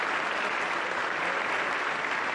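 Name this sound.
applause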